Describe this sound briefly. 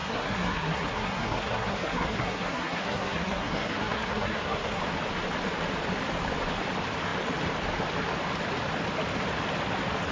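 A stream's water rushing steadily.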